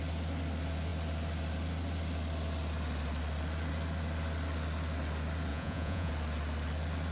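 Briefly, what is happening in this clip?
Six-cylinder tractor engine running steadily while pulling a moldboard plow through dry stubble.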